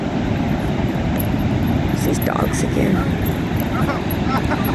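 Steady rushing noise of ocean surf and wind on the microphone, with a few faint, brief voice-like sounds around the middle and near the end.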